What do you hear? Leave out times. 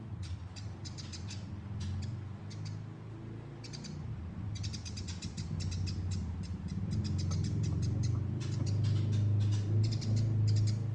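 Eurasian tree sparrow giving long, rapid runs of sharp chirps in several bouts: the chattering fighting call of an agitated male.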